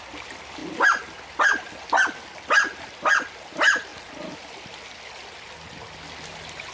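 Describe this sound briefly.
Small dog barking at a running stream.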